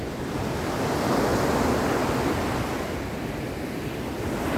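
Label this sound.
ocean waves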